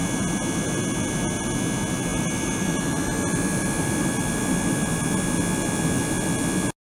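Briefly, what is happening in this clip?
Ultrasonic water tank and its small circulating pump running.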